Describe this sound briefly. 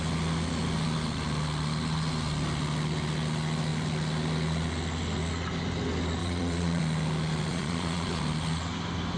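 Carlton 8018 stump grinder running at full throttle, its cutter wheel grinding into an oak stump.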